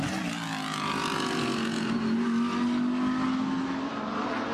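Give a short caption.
Audi R8 LMS EVO II GT3 race car's V10 engine running hard on track, its pitch climbing and dropping back again and again as it pulls through the gears.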